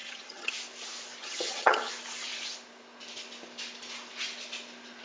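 Light handling noises at a table: soft rustling and one sharp click or clink about two seconds in, then a few small taps, over a steady low hum.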